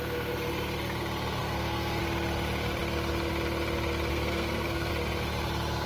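A 60-gallon Husky air compressor running steadily just after start-up: the electric motor drives the pump through a freshly replaced, tensioned V-belt. It is being test-run to see whether the belt squeal and bogging have been cured.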